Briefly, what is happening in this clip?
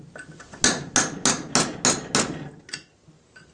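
Angle grinder running under load, its whine sinking and rising in pitch as it grinds down the seized steel inner bushing sleeve on a 1989 Isuzu Trooper upper control arm shaft.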